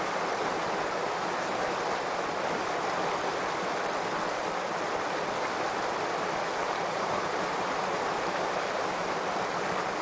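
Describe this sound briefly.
Shallow rocky stream running steadily over stones, a constant rushing of water.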